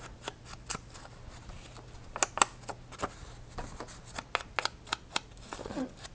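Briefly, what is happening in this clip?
Clusters of light, quick taps and paper rustling from hands at a craft table.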